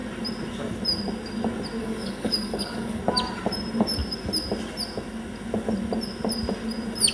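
Dry-erase marker squeaking on a whiteboard while writing: a faint run of many short, high squeaks, a few sliding downward.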